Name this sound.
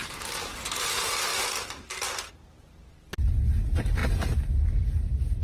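pet feeder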